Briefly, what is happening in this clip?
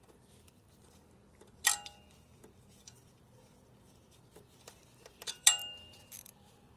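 Metal sockets and a socket extension clinking and rattling as they are handled and fitted.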